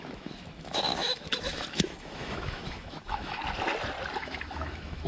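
Shallow water splashing and sloshing as someone wades at the water's edge, with a few short knocks.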